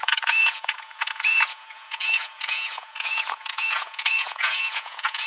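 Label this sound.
cordless screwdriver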